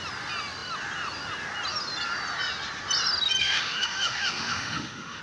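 A flock of birds calling: many short, overlapping calls, several a second, thickest about two and a half to three and a half seconds in and thinning out near the end, over a faint rush of surf.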